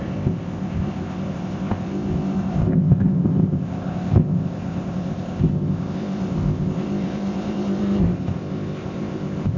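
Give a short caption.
Hyundai R300LC-9A excavator's engine and hydraulics running steadily as the Daedong pile driver attachment is positioned and clamped onto a steel sheet pile: a constant hum at several fixed pitches, with a few short knocks of steel on steel.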